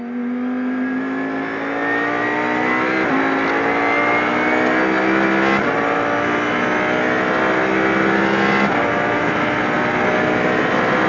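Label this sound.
race car engine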